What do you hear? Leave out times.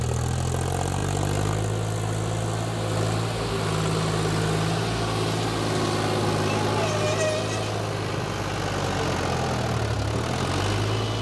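Mahindra 265 DI tractor's three-cylinder diesel engine running under heavy load as it drags a sand-filled levelling scraper through loose sand.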